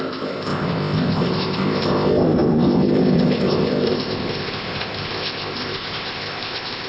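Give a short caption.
The last acoustic guitar chord rings out.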